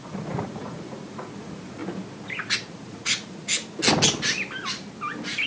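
Budgerigar chirping: a run of short, sharp chirps from about halfway through, followed by a few warbling chirps near the end.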